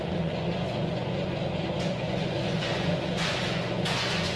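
A large bakery mixer runs with a steady hum while beating cake batter, and an iron baking sheet scrapes several times as it is slid out of a metal tray rack, the longest scrapes coming near the end.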